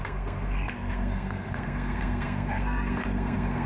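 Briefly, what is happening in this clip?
A low rumble with scattered small clicks.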